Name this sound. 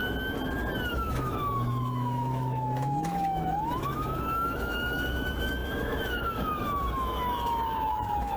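police siren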